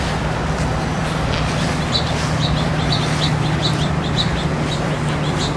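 Birds chirping in quick, short high notes, mostly in the middle of the stretch, over a steady low hum.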